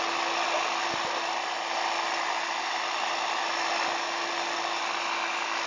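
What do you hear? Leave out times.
Electric Hedge Hog hedge trimmer running in three runs as it cuts into thick weed stalks. It winds up to speed at each start.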